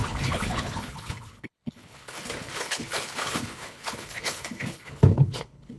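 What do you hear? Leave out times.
Cut napa and young cabbage leaves being swished and washed by gloved hands in a plastic basin of water: continuous sloshing and splashing.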